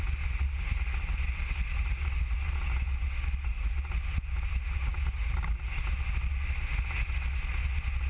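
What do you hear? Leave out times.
Mango velomobile riding along an asphalt road: a steady rumble of tyres and wind, with no change in level.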